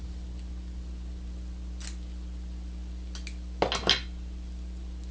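Dyed black pheasant tail fibres being handled and separated from the quill for a fly-tying tail: a few faint clicks, then a brief crisp double rustle about three and a half seconds in, over a steady low hum.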